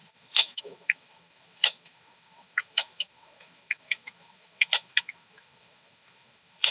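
Kitchen shears snipping through raw lobster shell: a series of sharp clicks and cracks, irregularly spaced about a second apart.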